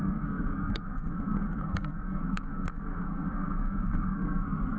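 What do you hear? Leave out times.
Bicycle riding at race speed: a steady rush of wind and road noise on the camera's microphone, with many sharp clicks and rattles running through it.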